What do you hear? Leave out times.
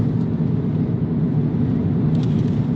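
Steady in-flight cabin rumble of an Airbus A350-900ULR, the even roar of airflow and engines heard from a passenger seat. Faint clicks and rustles turn up now and then as the amenity kit pouch and its packets are handled on the tray table.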